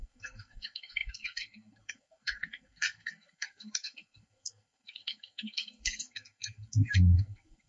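Computer keyboard being typed on: quick runs of key clicks with short pauses between them. A brief low sound comes near the end.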